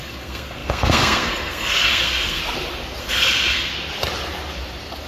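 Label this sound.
body falling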